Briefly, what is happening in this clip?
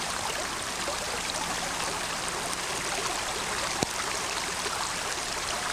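Creek water running steadily, a continuous rushing noise.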